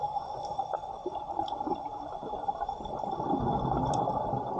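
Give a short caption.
Scuba regulator breathing heard underwater.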